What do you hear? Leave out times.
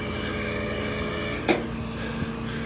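Steady hum of an idling vehicle engine.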